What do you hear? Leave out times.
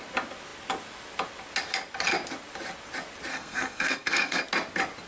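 Irregular scraping and clicking of wood as a bark-covered log is twisted by hand against a wood lathe's toothed spur drive center, the spurs slipping in the log's end, which has stripped out. The lathe is not running.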